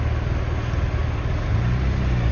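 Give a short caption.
Heavy-haul tractor unit's diesel engine running low and steady under a very heavy load.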